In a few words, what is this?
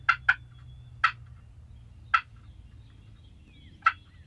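turkey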